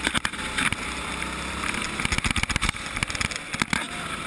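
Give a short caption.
Go-kart engine running while the kart is driven, its pitch rising and falling with the throttle, with frequent sharp knocks and rattles.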